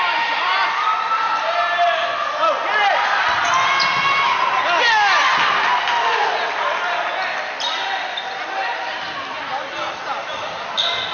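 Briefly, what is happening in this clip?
Basketball game in a gym: the ball bouncing on the hardwood court, sneakers squeaking, and voices of players and spectators calling out, with the echo of a large hall.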